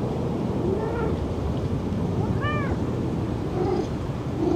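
A cat meowing four times, each meow short and rising then falling in pitch; the last, near the end, is the loudest.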